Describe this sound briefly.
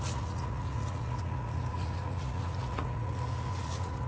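Steady low hum with a thin, faint high whine: a built-in electric pizza oven running at full cooking heat with its fans going. A few faint ticks sound over it.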